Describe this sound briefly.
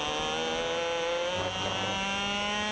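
IAME X30 125cc single-cylinder two-stroke kart engine at full throttle, its note climbing steadily in pitch along the straights.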